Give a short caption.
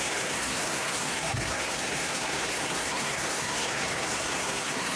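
Water from a bathtub faucet gushing steadily into a filling tub. A few brief knocks sound over it.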